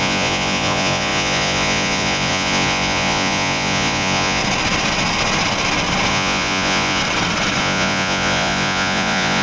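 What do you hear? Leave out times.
DHC-6 Twin Otter's Pratt & Whitney Canada PT6A turboprop running steadily just after light-up on engine start, heard loud inside the cockpit.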